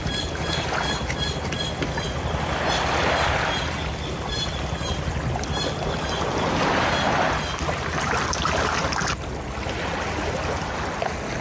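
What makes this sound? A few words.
water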